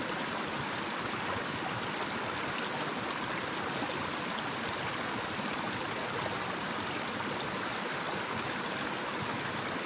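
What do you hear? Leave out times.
Small, shallow natural stream spilling over a little cascade.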